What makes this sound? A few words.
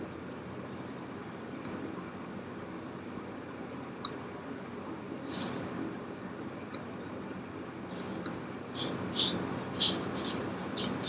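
computer mouse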